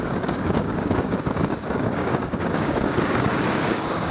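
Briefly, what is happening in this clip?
Motorcycle riding at speed, heard from a helmet or bike-mounted camera: loud wind rush over the microphone with a steady engine hum underneath.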